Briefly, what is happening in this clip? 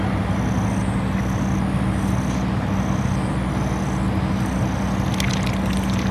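Outdoor field ambience.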